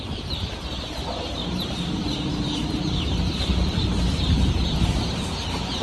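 Hundreds of baby chicks peeping inside stacked cardboard transport boxes: a dense, continuous chorus of short, high, falling peeps over a low rumble.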